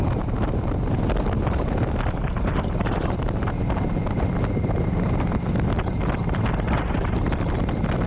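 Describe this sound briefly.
Touring motorcycle engine pulling away.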